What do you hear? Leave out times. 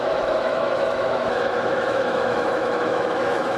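Motorised fish skinning machine running with a steady mechanical whirring drone, its water-sprayed toothed roller drawing the skin off a fish fillet.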